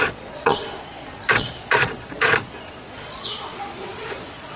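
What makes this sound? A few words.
spoon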